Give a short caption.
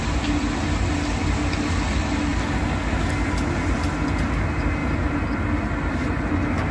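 A steady low mechanical hum.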